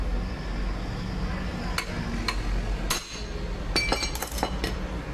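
A series of sharp metallic taps, about half a dozen, starting about one and a half seconds in, with the loudest knock near the middle: a hammer striking a tool held on the end of a Hero Pleasure scooter's crankshaft. The shaft is bent and rubbing on the starter bendix, causing noise at self-start, and the taps are knocking it straight.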